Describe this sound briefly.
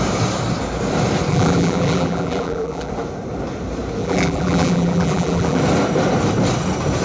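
R32 subway train running through a tunnel, heard from inside the car.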